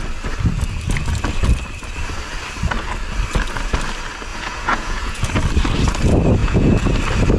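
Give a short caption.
Mountain bike descending a rocky trail: tyres rumbling over rock slabs and dirt, with scattered clicks and rattles from the bike over bumps and wind on the microphone.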